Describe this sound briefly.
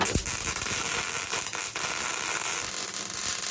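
WIA Weldmatic MIG welder arc welding a steel adapter plate onto a wheel hub.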